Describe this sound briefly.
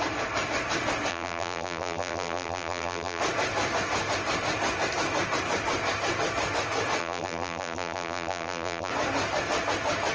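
Powered chaff cutter chopping green fodder as it is fed in: a steady machine whir with a rapid stream of blade chops.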